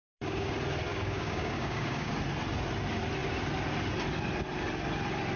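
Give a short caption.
Motorcycle engine running steadily, heard from the rider's seat.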